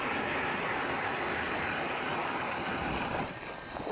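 StrikeMaster Lithium 40V battery-powered ice auger drilling through lake ice: a steady motor whine over the grinding of the blades cutting ice. It eases off about three and a half seconds in.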